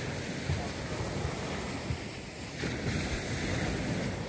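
Small surf breaking and washing up a sandy beach, with wind buffeting the microphone. A louder wash of water comes about three seconds in.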